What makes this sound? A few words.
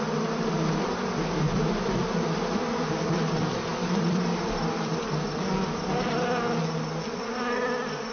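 bees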